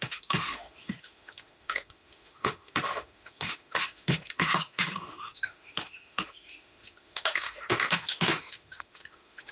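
Metal spoon and fork scraping and clinking on a plate as the last scraps of fried noodles are gathered up, mixed with close-up chewing and mouth sounds. The clicks come irregularly, in short clusters.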